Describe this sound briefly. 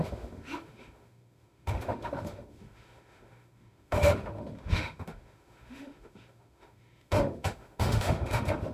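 A small ball striking an over-the-door mini basketball hoop again and again.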